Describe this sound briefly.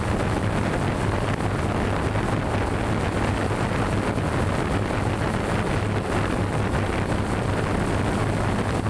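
Remote-controlled multirotor drone's motors and propellers running steadily in flight, a loud, even low hum, heard from the camera mounted on the drone, with wind rushing over the microphone.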